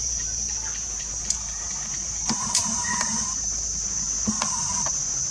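Steady high-pitched insect drone in dry forest. A few sharp clicks break in, the loudest about two and a half seconds in and another about four and a half seconds in.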